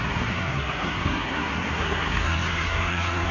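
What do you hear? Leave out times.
City road traffic.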